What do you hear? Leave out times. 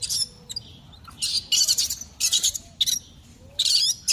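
Newborn macaque screaming.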